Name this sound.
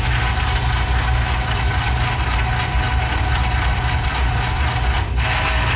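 DVD drive motor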